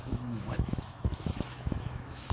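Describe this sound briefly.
Handling knocks and clicks as the camera and rod are moved.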